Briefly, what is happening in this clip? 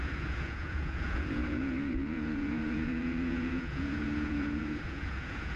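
KTM 450 XC four-stroke single-cylinder dirt bike engine revving hard at racing speed, its pitch climbing and dropping again and again through the gears. Heavy wind rushes over the helmet-mounted camera throughout.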